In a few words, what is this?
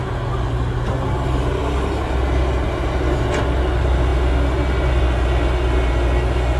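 excavator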